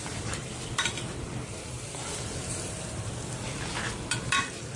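Long metal tongs clinking against shrimp skewers and the grate of a hot charcoal grill as the skewers are lifted off, over faint sizzling. There is one clink about half a second in, and a louder double clink a little before the end.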